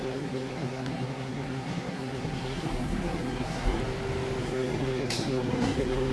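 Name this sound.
elevator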